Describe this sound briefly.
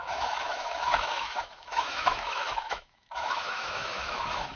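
WLtoys 144001 RC buggy's electric motor and gear drivetrain whining under throttle, heard up close from a camera mounted on the car.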